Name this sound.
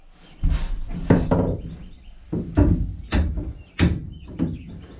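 demolition knocks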